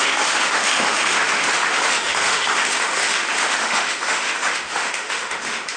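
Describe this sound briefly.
Audience applauding at the close of a live chamber-jazz performance.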